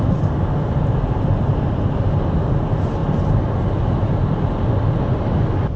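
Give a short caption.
Snowplow truck running steadily along a snow-covered highway, its engine and road noise making a constant low rumble, with an occasional light tick.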